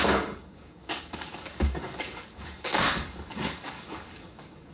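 Sealed shipping box being handled: a few sharp knocks and thuds, the loudest about three seconds in, with lighter taps and rustling between.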